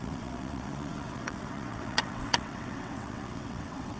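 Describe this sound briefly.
Steady low rumble of an idling vehicle engine.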